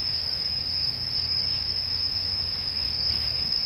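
Steady, high-pitched drone of insects such as crickets or cicadas, one unbroken tone throughout, over a faint low rumble.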